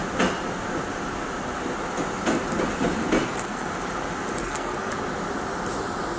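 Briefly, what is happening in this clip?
Korail Mugunghwa-ho passenger train heard from inside its rear car: a steady running rumble, with the wheels clacking over the track several times in quick pairs as it enters the station tracks.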